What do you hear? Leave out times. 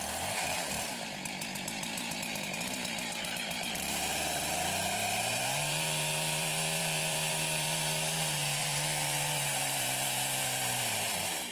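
Husqvarna chainsaw running at high revs, cutting into the trunk of a dead maple during felling.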